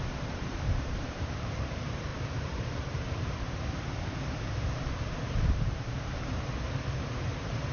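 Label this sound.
waterfall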